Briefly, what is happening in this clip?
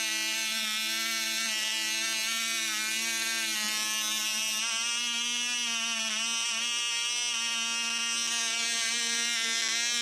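Small Cox glow-plug two-stroke model engine running steadily at high speed, turning its propeller: a loud, high, buzzing whine that wavers slightly in pitch.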